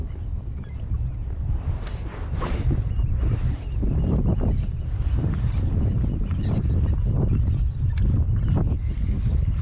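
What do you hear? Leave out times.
Wind buffeting a camera microphone in a steady low rumble, with small waves slapping against a plastic kayak hull now and then.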